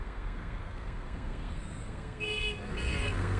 Linsen N. Rd., Zhongshan Dist. - Walking on the road
Walking on the road, Environmental sounds, Traffic Sound, Binaural recordings, Zoom H4n+ Soundman OKM II
Taipei City, Taiwan, 6 February 2014, 13:36